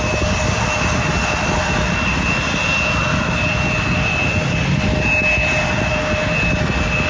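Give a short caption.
Turbofan engines of an Embraer E-Jet regional airliner running as it rolls along the runway: a steady high whine over a low rumble, with wind buffeting the microphone.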